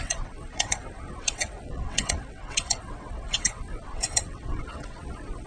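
A computer mouse's left button clicked seven times, about one click every 0.7 seconds. Each click is a faint double tick of press and release.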